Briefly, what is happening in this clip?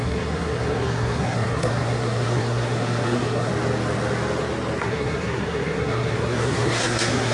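Freight train's diesel locomotive horn as the train approaches.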